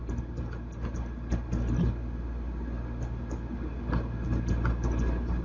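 Computer keyboard typing: irregular, faint keystroke clicks as a password is entered twice, with a couple of louder clacks about one and a half and three and a half seconds in.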